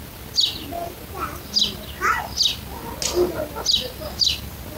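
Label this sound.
bird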